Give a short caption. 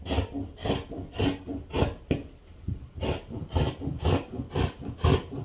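Large fabric shears cutting through folded cloth on a table.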